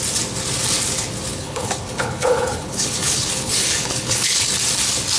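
Papery garlic skins crackling and rustling as a bulb is broken apart and the cloves are peeled by hand, in uneven bursts that grow louder near the end.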